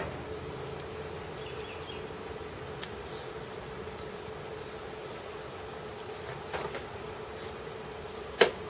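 Steady low electric hum in a workshop, with a few light clicks of small metal tools being handled and one sharper knock near the end.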